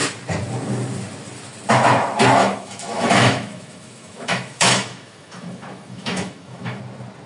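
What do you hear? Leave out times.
Oven door and rack being handled as a cake tin goes in to bake: a run of knocks and clatters.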